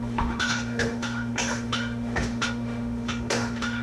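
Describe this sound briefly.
Clinks and taps of mixer beaters pressing boiled potatoes down in a metal bowl.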